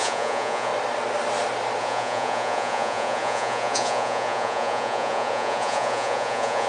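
A steady blower fan whooshing without a break, with a faint low hum under it and a few short faint clicks over it.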